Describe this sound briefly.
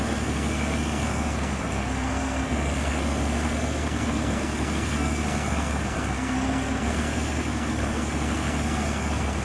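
Diesel engine of heavy earthmoving machinery running steadily.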